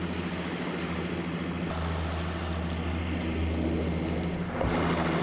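Bass boat outboard motor idling steadily at low speed. About four and a half seconds in, a rush of water and wind grows louder over the engine.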